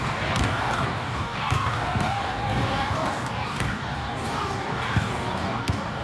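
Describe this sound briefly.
Basketballs bouncing on a hardwood gym floor: scattered single thuds at irregular intervals. Voices chatter in the background, with the echo of a large gymnasium.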